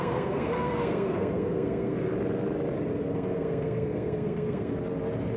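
Motorcycle engines running and revving in passing street traffic, loud and continuous, with a rise and fall in pitch about half a second in.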